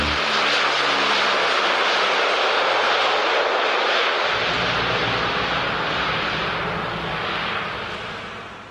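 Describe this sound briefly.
Lockheed L-188 Electra's four Allison 501 turboprop engines at climb power just after takeoff as the airliner passes overhead.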